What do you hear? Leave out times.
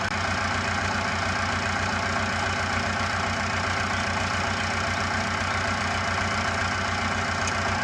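Farm tractor engine idling steadily.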